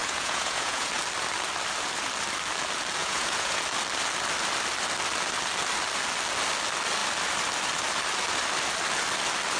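Heavy rain falling steadily, an even hiss with no breaks.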